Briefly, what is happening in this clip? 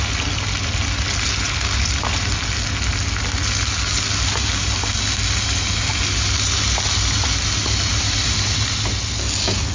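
Steady sizzling of soaked raw rice frying in a hot wok of spiced oil and onion as it is tipped in and stirred with a wooden spatula, with a few faint taps.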